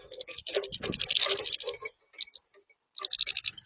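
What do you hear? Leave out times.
Goldfinches pecking at seed on a plastic feeder tray.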